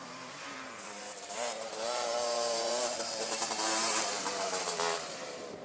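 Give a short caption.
Racing three-wheeler engines revving hard as the trikes pass on the dirt track, the pitch climbing and falling with each throttle change.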